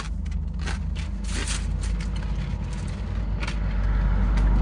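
Steady low rumble inside a car's cabin, with a few faint, brief clicks and rustles from eating sandwiches.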